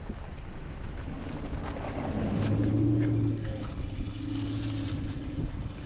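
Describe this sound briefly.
A vehicle rolling slowly over a rough gravel lot, with low tyre rumble, scattered bumps and wind buffeting the microphone.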